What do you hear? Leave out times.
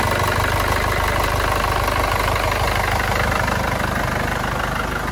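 Mercedes diesel engine cold-started.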